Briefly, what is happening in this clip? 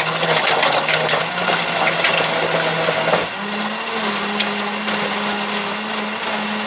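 Cleanblend 1800-watt commercial blender running on a smoothie with frozen berries.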